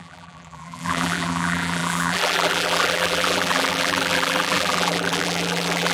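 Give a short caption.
Monster truck engine revving hard and dropping back again and again, with short sharp throttle blips.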